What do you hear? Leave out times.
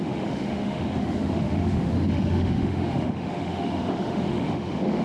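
High-speed passenger ferry passing at speed: a steady low engine drone with the rush of water along its hull and wake.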